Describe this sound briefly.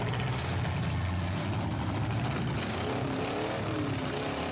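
Several demolition derby pickup trucks' engines revving hard and dropping back, over and over, against a loud steady din.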